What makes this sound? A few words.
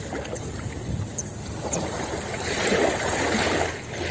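ocean waves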